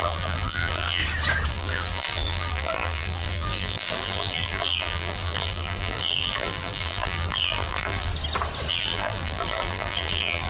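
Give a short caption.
Chickens clucking.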